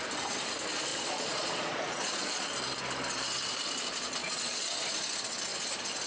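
Steady loud noise of a busy shop's ambience with scattered light clicks, and a couple of short high rising squeaks near the start.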